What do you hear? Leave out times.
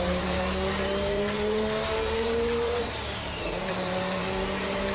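Sports car engine accelerating hard at full throttle through the gears.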